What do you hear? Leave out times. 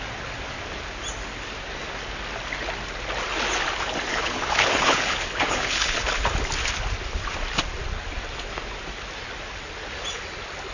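Outdoor creekside ambience.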